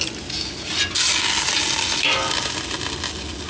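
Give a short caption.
Ribeye steak sizzling in a hot air-fryer basket as it is turned over with tongs, the tongs clicking against the basket a few times.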